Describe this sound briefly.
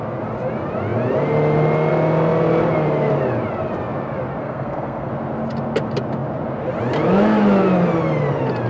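Honda Civic being driven, heard from inside the cabin: a steady engine hum with road and tyre noise.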